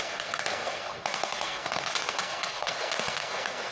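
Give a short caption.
Blank gunfire in a mock battle.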